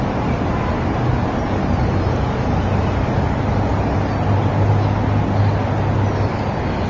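Steady low rumble of city traffic, with a low engine drone that swells about three and a half seconds in and eases off near the end.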